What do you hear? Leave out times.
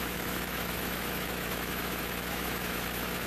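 Single-engine piston airplane's engine and propeller running steadily at low taxi power, heard from inside the cockpit.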